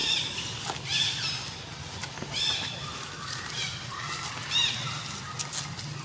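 Short, high, arched chirping calls from a small animal, repeated several times about a second apart, with a few faint sharp clicks in between.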